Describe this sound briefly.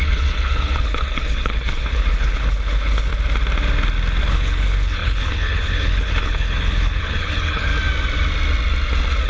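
Vehicle engine running under way uphill, its pitch slowly rising and falling with the throttle, under a constant heavy rumble of wind on the microphone.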